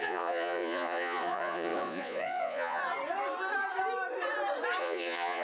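Several people's voices overlapping at once, talking and calling out over one another in agitated chatter.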